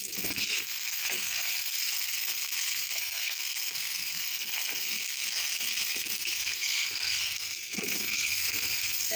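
Oil sizzling under a mooli (radish-stuffed) paratha frying on a hot iron tawa, a steady hiss. It gets louder about seven and a half seconds in, when the paratha is lifted and moved on the griddle.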